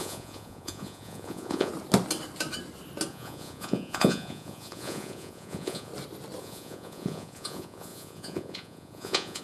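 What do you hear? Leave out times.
A rubber inner tube being worked by hand into a knobbly tyre on a spoked motorcycle wheel: rubbing and scuffing with scattered irregular knocks and clinks against the rim and spokes.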